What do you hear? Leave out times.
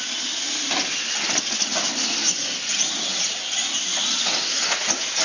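Radio-controlled monster trucks racing: their motors whine, rising and falling in pitch with the throttle, over the hiss of tyres on the track.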